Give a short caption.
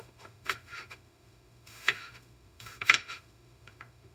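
Kitchen knife chopping bitter melon strips on a wooden cutting board: about ten sharp, irregularly spaced knocks of the blade meeting the board.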